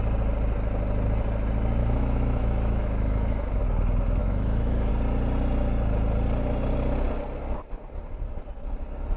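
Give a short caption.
BMW R1250 GS boxer-twin engine running at low town speed, heard from on the bike along with road noise.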